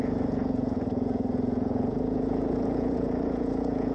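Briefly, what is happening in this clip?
Suzuki DR-Z400S single-cylinder four-stroke engine running steadily as the motorcycle is ridden.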